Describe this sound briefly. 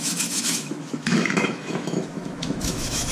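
Hand wire brush scrubbing a steel brake caliper bracket clean of rust and grime, in quick back-and-forth strokes in spells separated by short pauses.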